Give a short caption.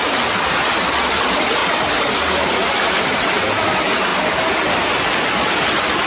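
Waterfall pouring down a rock face into its pool: a steady, even rush of falling water.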